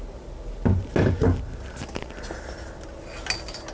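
Three short knocks about a second in, then a few faint clicks: the KLH Model Eight's solid walnut cabinet being set aside and its metal tube chassis being taken in hand on the bench.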